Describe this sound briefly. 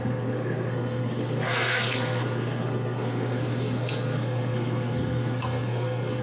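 Steady electrical hum with a constant high whine above it.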